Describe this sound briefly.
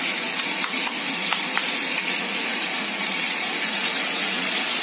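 Yogurt marinade being mixed by hand in a small steel bowl: faint scattered clicks against the bowl over a steady hiss.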